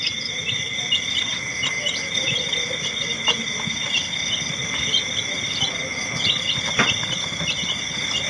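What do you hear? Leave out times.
Steady chorus of night insects chirping, with chicks peeping softly and a few sharp knocks.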